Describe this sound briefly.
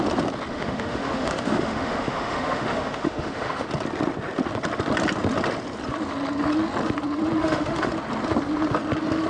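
Lectric XP 3.0 e-bike ridden over a rough, rocky trail: its 20-by-3-inch fat tyres crunch over gravel and the bike rattles and clatters without a break.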